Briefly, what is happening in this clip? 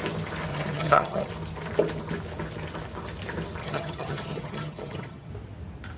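Soup of pig lung and potatoes bubbling steadily in a frying pan on the stove, over a steady low hum.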